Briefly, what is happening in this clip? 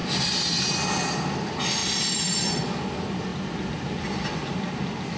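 Freight train cars rolling past, heard from inside a car, with steel wheels squealing.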